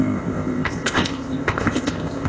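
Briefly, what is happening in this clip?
Sipping a drink through a straw from a plastic cup.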